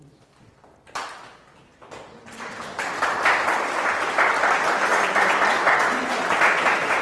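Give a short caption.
Audience applauding.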